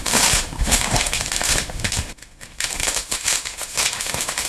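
Close-miked crinkling and rustling of something handled by hand, with a brief pause about two and a half seconds in.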